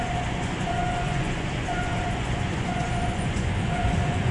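Railway level-crossing warning signal sounding a steady tone about once a second, five times, over the low rumble of the motorcycles and cars idling at the closed crossing.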